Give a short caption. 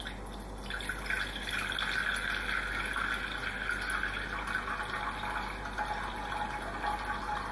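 A thin stream of water poured into a glass bowl, splashing steadily as the bowl fills.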